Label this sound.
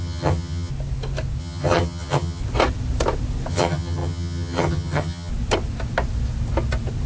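screwdriver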